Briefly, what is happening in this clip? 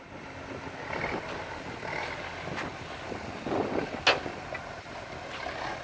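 Timberjack forestry machine's diesel engine idling steadily, with a few brief louder noises over it.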